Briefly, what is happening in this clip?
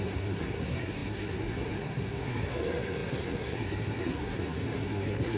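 Trenitalia Intercity train running slowly past a station platform: a steady rumble of coach wheels on the rails.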